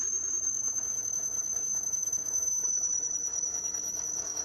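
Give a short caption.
Benchtop drill press running, its twist bit cutting into knife steel with cutting oil and giving a high squeal over the motor's steady hum.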